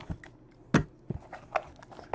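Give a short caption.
Trading-card hobby boxes and sealed card packs handled on a tabletop: a string of cardboard knocks and taps with rustling and crinkling of the pack wrappers.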